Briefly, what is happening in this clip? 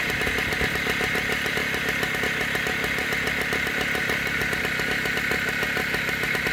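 Yamaha 5 hp air-cooled outboard engine running.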